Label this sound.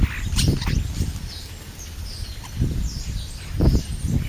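starling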